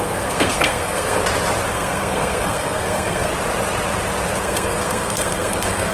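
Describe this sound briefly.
Raw bone-in beef chops sizzling on a grill over wood embers, a steady crackling hiss, with a few sharp clicks as the chops are laid on the metal grill bars.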